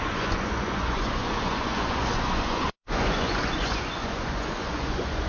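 Outdoor ambience: steady wind rushing on the microphone, with a few faint bird chirps. The sound cuts out completely for an instant about two and a half seconds in.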